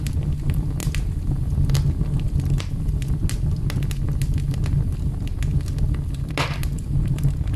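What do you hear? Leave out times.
Fireplace fire crackling: a steady low rumble of flames under constant small crackles.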